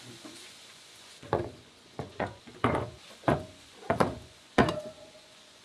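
Metal paint cans and a spray can being set down one after another on a wooden deck: a run of about nine knocks, several with a short metallic ring, the last about four and a half seconds in and among the loudest.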